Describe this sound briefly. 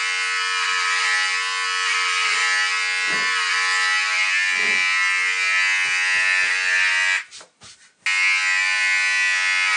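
Electric hair trimmer buzzing steadily as it cuts hair close to the scalp.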